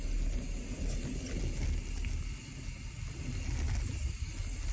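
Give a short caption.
Mountain bike descending a dirt singletrack, heard from the handlebars: tyres rolling over dirt and leaves, with wind buffeting the microphone. The bike knocks and rattles over bumps now and then.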